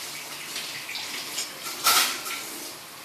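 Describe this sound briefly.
Metal spatula stirring a watery, bubbling sauce in a wok: a wet swishing and simmering with spatula scrapes against the pan.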